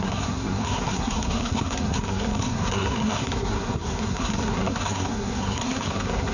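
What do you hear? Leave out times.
RC Logger NovaX 350 quadcopter's electric motors and propellers humming steadily in flight, heard up close through the camera mounted on the drone.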